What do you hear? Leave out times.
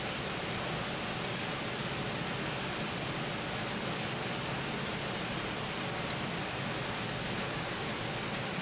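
Model freight trains rolling along the layout's track: a steady rushing rumble of many wheels on rails, with a faint low hum underneath.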